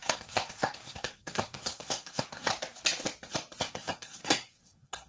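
Tarot deck being shuffled by hand: a fast run of card clicks and flicks that stops about four and a half seconds in, with a few sparse ones after.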